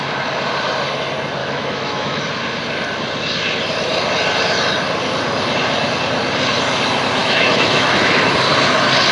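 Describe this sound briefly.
BNSF diesel-electric freight locomotives working under power on the eastbound climb of Cajon Pass, hauling a double-stack train.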